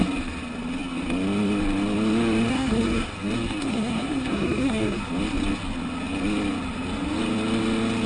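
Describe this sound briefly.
Dirt bike engine heard close up from the bike itself. It revs up and drops back over and over as the rider opens the throttle, changes gear and eases off along a rough dirt track.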